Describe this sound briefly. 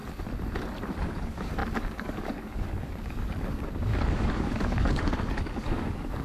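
Orbea Occam mountain bike rolling fast down a dirt trail strewn with dry leaves.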